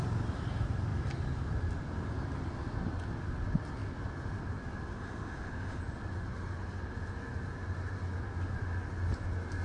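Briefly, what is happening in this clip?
Street traffic.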